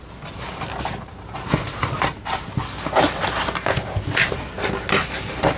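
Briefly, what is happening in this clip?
The clear plastic protective film on a diamond painting canvas crinkling and crackling as hands press and smooth it flat. Irregular sharp crackles.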